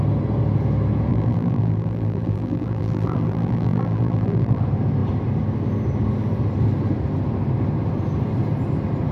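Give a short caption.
Interior of a Mercedes-Benz Citaro diesel city bus under way: the engine's low drone and road noise fill the cabin.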